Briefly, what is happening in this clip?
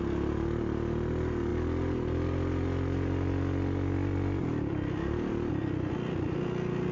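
Built mini bike's engine racing under hard throttle.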